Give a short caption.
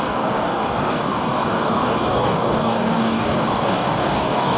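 Wide-body jet airliners on final approach.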